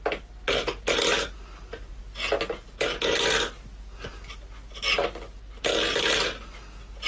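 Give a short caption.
A cat pawing a stainless steel bowl across a wooden floor, making a string of short, irregular scrapes and rattles.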